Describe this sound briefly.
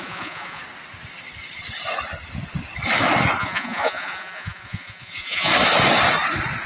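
Small sea waves splashing against a stony shore.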